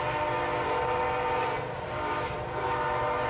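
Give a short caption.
Nathan K5HLL five-chime horn on a BNSF ES44AC diesel locomotive.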